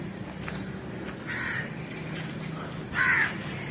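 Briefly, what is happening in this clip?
Crow cawing.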